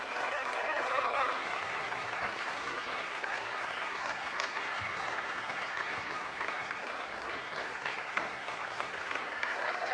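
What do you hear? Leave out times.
Concert audience applauding steadily.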